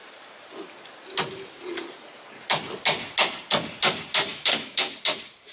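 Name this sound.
hammer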